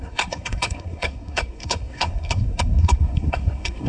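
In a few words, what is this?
knocking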